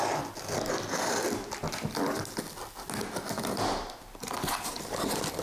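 Knife blade slicing through packing tape on a cardboard box, with cardboard flaps scraping and crackling as they are pried open, in irregular scratchy strokes.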